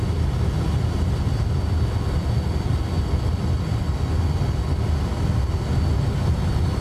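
Airbus A320 full flight simulator's sound system playing the landing rollout: a loud, steady low rumble of engines and runway roll, with a faint steady high whine above it, as the aircraft slows on the runway under pedal braking.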